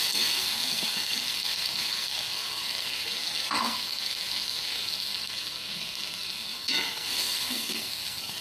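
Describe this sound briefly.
A spice paste frying in oil in a metal kadai, with a faint steady sizzle as a steel spatula stirs it. The spatula knocks sharply against the pan and a steel plate a handful of times as the fish pieces are pushed in and mixed.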